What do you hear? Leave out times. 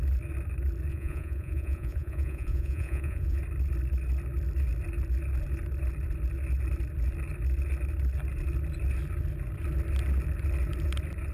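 Steady, loud, low rumble of wind and road noise picked up by a handlebar-mounted GoPro HD2 through its housing as the bicycle moves. It holds constant throughout, muffled, with no distinct events.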